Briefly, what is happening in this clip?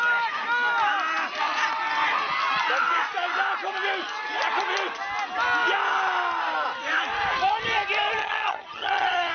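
Several voices shouting encouragement and calls to tug-of-war pullers, overlapping and continuous, with crowd cheering.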